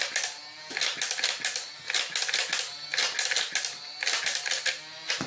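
Battery-powered Nerf blaster firing foam darts in rapid bursts: about six bursts of quick mechanical clicking, each well under a second long, with short pauses between.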